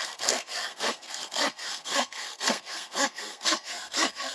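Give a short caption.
Fiskars Xtract SW75 coarse-toothed pull saw cutting through a branch by hand.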